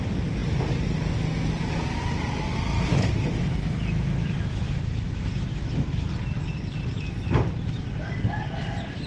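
A rooster crowing over a steady low rumble, with a short knock near the end.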